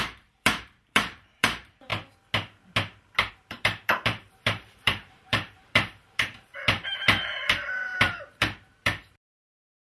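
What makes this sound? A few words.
hammering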